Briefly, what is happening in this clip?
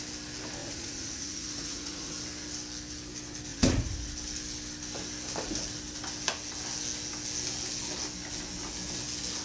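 Handheld degaussing ring (degausser coil) running near a CRT television: a steady electrical hum of several low tones under a sizzling hiss.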